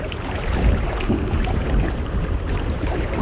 Soundscapes > Nature
Early morning on Oyster bay, small waves lapping against boardwalk at edge of marsh, summer, 6:15AM